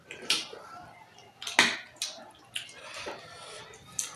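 Close-up wet eating sounds: slurps from a spoon, lip smacks and chewing in a series of short sharp bursts, the loudest about two seconds in.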